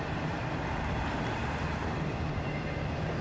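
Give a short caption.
Double-stack intermodal freight train rolling past: a steady, continuous rumble of steel wheels on rails, with faint high ringing tones above it.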